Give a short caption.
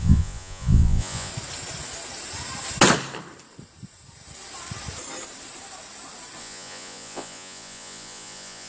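Two sharp shots from a homemade gun.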